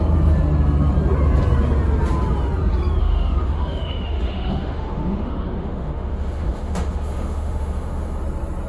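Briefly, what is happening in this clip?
Inside a Van Hool newA360 city bus: the MAN D2866 diesel and ZF gearbox running, their whine falling as the bus slows.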